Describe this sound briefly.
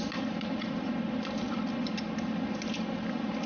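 A utensil working a wet mixture in a bowl: soft squishing with scattered sharp clicks and taps, over a steady low hum.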